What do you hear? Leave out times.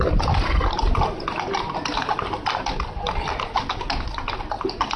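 Horses' hooves clip-clopping on a wet paved road as mounted riders walk past, the steps of several horses overlapping in an uneven patter. Low rumbles come and go a few times.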